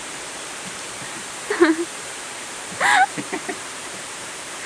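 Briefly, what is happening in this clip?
Steady hiss.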